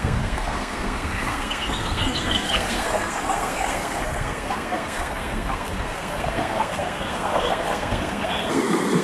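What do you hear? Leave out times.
Creek water rushing and splashing over rocks and small cascades, a steady rushing sound.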